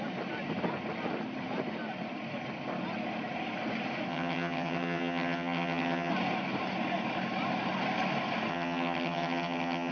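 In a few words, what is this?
tank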